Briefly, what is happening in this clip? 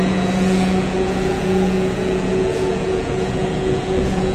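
Steady hum inside a Dhaka Metro Rail car: a low drone with two constant tones over a soft even rushing noise.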